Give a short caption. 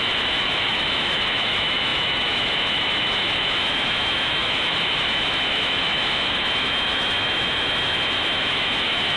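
The electric motors and coaxial rotors of an E-sky Big Lama RC helicopter in flight, heard loud and close from a camera mounted on the helicopter. Two high, steady whines sit over a dense rushing noise of the blades.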